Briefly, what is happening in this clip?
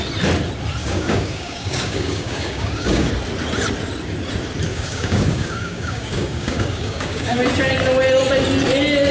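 Electric Traxxas Slash short-course RC trucks racing on a carpet track: motors whining and tyres squealing.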